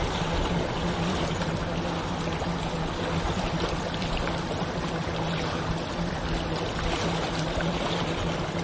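Steady rushing water with a low, steady hum underneath.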